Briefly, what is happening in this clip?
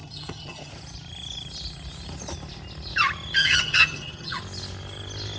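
Birds calling over a steady low rumble.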